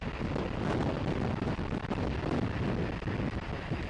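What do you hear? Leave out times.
Wind rushing and buffeting over the microphone of a moving motorcycle, with road and engine noise underneath as a steady rumble.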